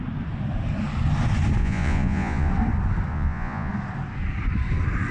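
Wind buffeting the microphone with a heavy low rumble, while a truck passes on the bridge roadway, its tyre and engine noise swelling about a second or two in and fading away.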